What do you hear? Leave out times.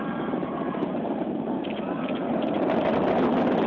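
Roar of the Atlas V rocket climbing away after liftoff, heard from miles off.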